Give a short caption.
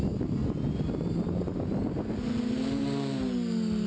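Locust MF450 quadcopter's four RCTimer brushless motors and 10x5 propellers taking off, heard from the camera on its frame.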